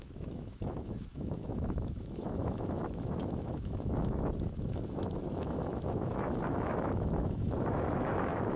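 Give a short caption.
Mountain bike rolling downhill on a gravel forest track: tyres crunching and the bike rattling over the bumps in quick irregular knocks.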